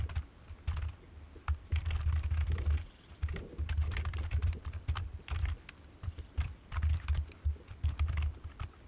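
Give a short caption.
Typing on a computer keyboard.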